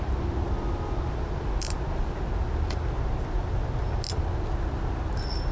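Low, steady rumble of wind on the camera microphone, with a few short sharp clicks about one and a half, two and a half and four seconds in.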